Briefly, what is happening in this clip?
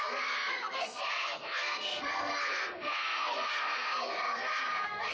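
A crowd of children chanting and singing together, many high voices shouting at once without a break.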